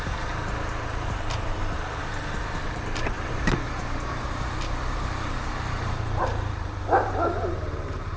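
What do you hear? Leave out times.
KTM Duke 390 single-cylinder engine running steadily under way, heard as a constant low rumble.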